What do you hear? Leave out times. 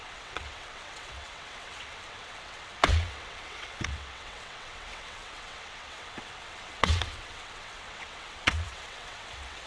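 Dry hardwood being split and shaved by hand into kindling.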